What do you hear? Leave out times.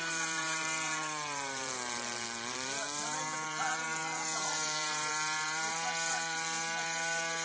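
Engine running steadily with a strong pitched drone.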